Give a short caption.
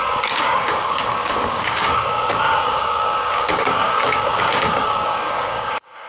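Light clicks and taps of a plastic toy coal wagon being handled and coupled on three-rail O-gauge track.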